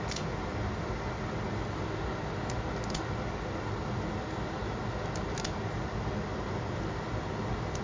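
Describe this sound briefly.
Hand wire stripper snipping the insulation off thin wire ends.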